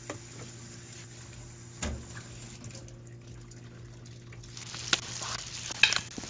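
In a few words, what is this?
frying food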